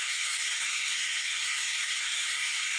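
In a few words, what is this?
air venting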